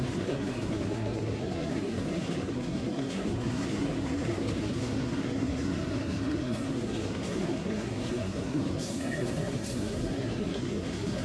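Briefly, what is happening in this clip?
Union Pacific double-stack intermodal train's well cars rolling past at speed: a steady rumble of steel wheels on rail.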